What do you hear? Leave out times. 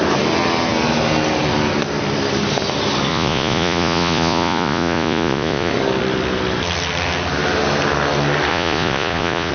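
Supermoto pit bikes' small single-cylinder four-stroke engines racing past, their pitch repeatedly rising and falling as the riders rev hard and shift through the gears.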